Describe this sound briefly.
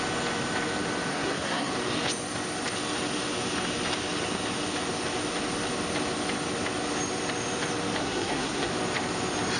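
Envelope folding and gluing machine running steadily: a dense, even mechanical clatter of rollers and drums with a steady hum, broken by brief hissing a few times.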